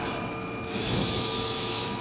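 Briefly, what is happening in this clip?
Keihan 8000 series electric train standing at a platform, its onboard equipment humming steadily.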